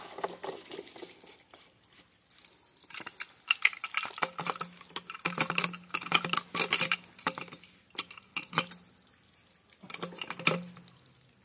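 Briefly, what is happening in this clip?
Pipe wrench gripping and turning a blue plastic compression-fitting nut on black polyethylene water pipe as the joint is tightened.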